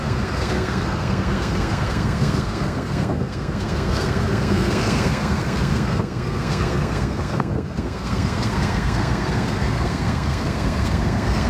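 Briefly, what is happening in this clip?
Steady road, tyre and wind noise of a car cruising at highway speed, heard from inside the cabin.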